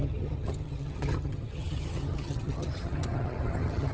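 Low, steady rumble inside a car's cabin, with a few faint clicks and rustles.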